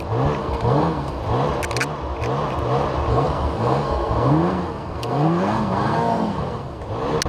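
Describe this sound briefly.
Lynx Boondocker snowmobile's 800R E-TEC two-stroke twin revved in short repeated bursts, the pitch rising and falling over and over.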